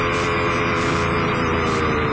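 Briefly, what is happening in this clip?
Kawasaki KH-500's two-stroke triple running under load, heard on board. Its pitch sinks slowly and steadily.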